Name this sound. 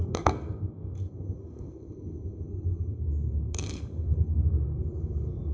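alligator clip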